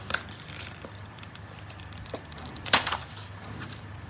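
Plastic credit card being peeled off the glue that holds it to a paper information sheet: paper crackling and rustling with a few sharp clicks, the loudest about three seconds in.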